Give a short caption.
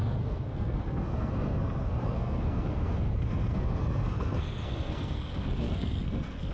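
Onboard a Zero DS electric motorcycle on the move: wind buffets and rumbles on the camera microphone.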